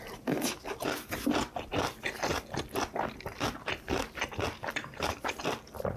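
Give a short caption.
Close-up eating sounds: a person chewing and crunching mouthfuls of bibimbap, with quick clicks and scrapes of a spoon in a ceramic bowl.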